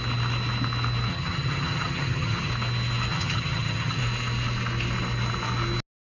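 Micro RC crawler's small electric motor and gear drivetrain running under throttle as the truck grips a steep climbing board, a steady hum with a thin high whine over it. The sound cuts off suddenly about six seconds in.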